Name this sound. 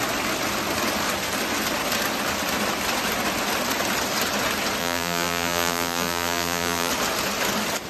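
stream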